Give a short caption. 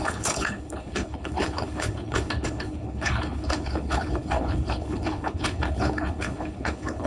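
Close-up eating sounds: chewing of kimchi and ramyeon.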